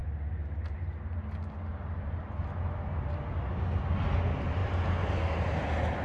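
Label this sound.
vehicle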